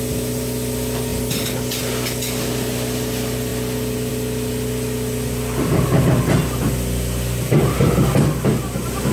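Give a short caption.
Spray foam gun hissing as Icynene open-cell foam is sprayed into open wall cavities, over a steady machine hum.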